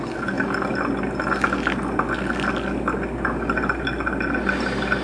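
Hot water poured in a thin stream from a gooseneck kettle onto coffee grounds in a paper-lined pour-over dripper, a steady trickling splash. This is the main pour after the bloom, with the stream of water itself stirring the grounds.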